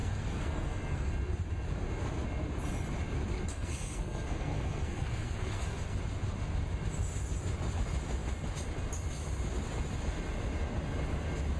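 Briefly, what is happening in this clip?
Autorack freight cars rolling past close by: a steady rumble of steel wheels on the rails with rail clatter, and a few brief high wheel squeals scattered through the passage.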